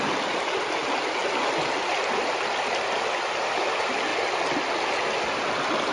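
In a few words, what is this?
river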